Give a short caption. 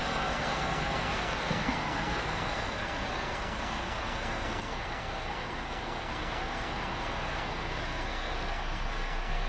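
Scania G400's 400 bhp turbo diesel engine idling steadily, a continuous low hum.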